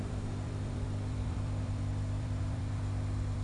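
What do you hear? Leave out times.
Steady low electrical hum, like mains hum, under a layer of even hiss.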